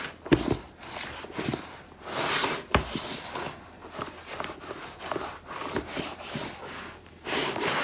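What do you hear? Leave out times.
Wooden spoon working a heavy bread dough in a large plastic mixing bowl: irregular scraping and swishing, with short dull knocks of the spoon against the bowl.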